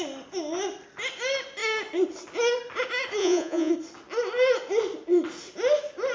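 A child laughing in a quick string of high-pitched bursts, about two or three a second.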